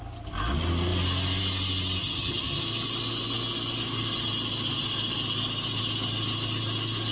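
Wood-Mizer LT70 sawmill's Kubota 57 horsepower petrol engine revving up about half a second in, then running steadily under load as the band blade cuts into a log, with a high hiss over the engine note.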